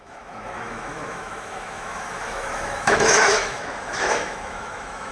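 FRC swerve drive robot chassis driving on a concrete floor: its drive motors and swerve modules running with wheel noise. A louder noisy burst lasts about half a second starting around three seconds in, with a shorter one about a second later.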